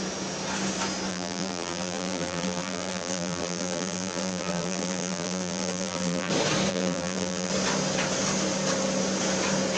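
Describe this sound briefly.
Spindleless veneer peeling machine running, its rollers turning a log against the knife.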